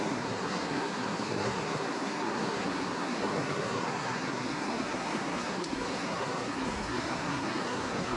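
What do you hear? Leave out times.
Small rocky stream rushing steadily over shallow riffles.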